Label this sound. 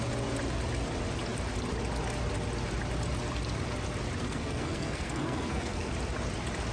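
running water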